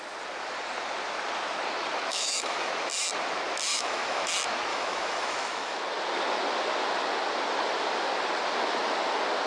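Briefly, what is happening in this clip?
A wide river's current running steadily: an even, full rush of flowing water.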